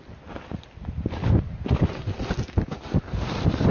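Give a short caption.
Boots shuffling and scraping through loose crushed-stone gravel, stones crunching and rattling in irregular strokes as the gravel is spread and levelled by foot.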